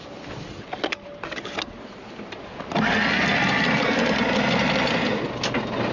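Anchor chain rattling in a rapid, steady clatter as it runs over the bow windlass, starting abruptly about three seconds in after a few light knocks.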